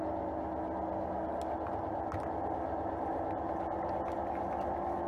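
Hand-held immersion blender's electric motor running steadily with its blade head submerged, churning milk cream into butter. A couple of faint ticks about one and a half seconds in.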